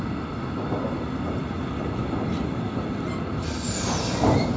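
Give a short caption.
Freight train of covered hopper wagons rolling past close by: a steady rumble and clatter of wheels on the rails.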